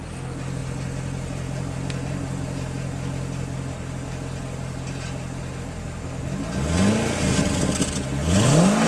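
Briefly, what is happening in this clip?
Chevrolet Corvette C6's 6.0-litre LS2 V8 exhaust idling and being revved in repeated throttle blips, each rising sharply and falling back to idle. The blips come in three clusters.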